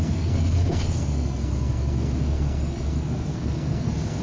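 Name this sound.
bus engine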